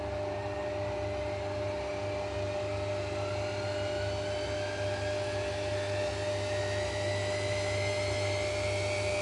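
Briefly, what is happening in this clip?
Front-loading washing machine spinning a puffer jacket.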